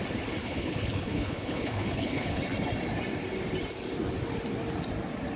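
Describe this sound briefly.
PKP Intercity passenger coaches rolling past on the rails and pulling away: a steady rumble of wheels on track, with a few sharp clicks.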